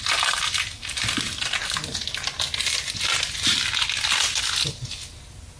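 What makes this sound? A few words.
plastic bag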